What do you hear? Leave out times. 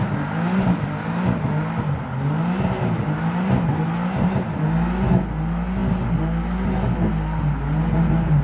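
BMW M4's twin-turbo straight-six revving up and down in quick, repeated waves as the car drifts, with tyre squeal.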